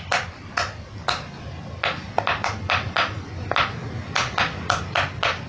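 Round silicone pop-it fidget toy being pressed, its bubbles popping one after another in an uneven series of about sixteen sharp clicks.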